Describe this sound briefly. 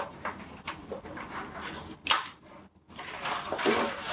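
Bags and their straps being handled and hung on hooks inside a wardrobe cabinet.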